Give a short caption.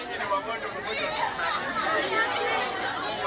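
A crowd chattering: many voices talking and calling out at once and overlapping, with no single clear speaker.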